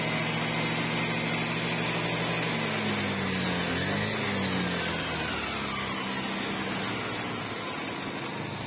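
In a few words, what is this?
scooter engine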